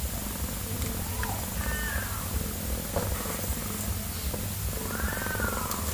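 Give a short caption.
Mother cat purring steadily while newborn kittens are put to her to nurse. A newborn kitten gives short, thin, high mews a few times.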